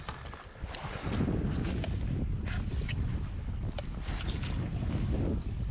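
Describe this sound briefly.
Strong, gusty wind buffeting the camera's microphone in uneven surges, with scattered knocks and rustles as the blown-over camera and tripod are handled.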